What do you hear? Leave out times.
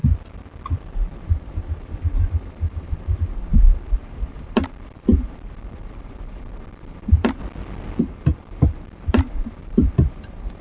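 Computer-desk handling noise: irregular soft low knocks with a handful of sharp clicks, like mouse clicks, over a faint steady hum.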